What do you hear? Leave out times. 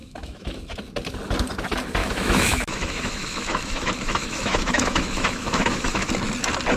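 Mountain bike riding down a rocky, chunky trail: tyres on rock and the bike rattling with many quick clicks and knocks.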